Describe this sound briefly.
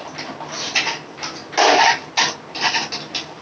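Small plastic water toys being handled and wound in a plastic basin of water: scattered clicks and small splashes, with a few louder ones standing out.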